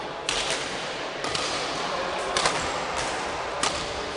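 Badminton rackets striking a shuttlecock in a rally: four or five sharp cracks about a second apart, over a steady hiss.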